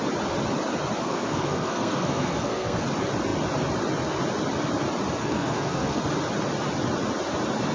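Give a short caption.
Steady, even rush of flowing river water.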